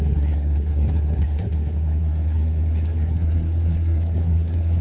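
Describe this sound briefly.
Engine and road noise heard from inside the cab of a truck driving on a snow-covered road, a steady low drone.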